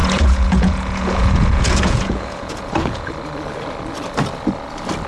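Knocks and bumps on a small fishing boat over a low rumble that drops away about two seconds in, followed by scattered light clicks.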